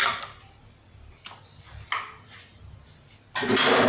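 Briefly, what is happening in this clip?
Metal spoon clinking quickly and unevenly against a plastic measuring cup while stirring a liquid mixture.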